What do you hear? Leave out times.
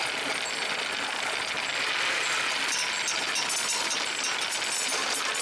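Many glass marbles rolling and clattering through a wooden marble run, knocking against one another and the metal pins in a dense, steady rattle of clicks.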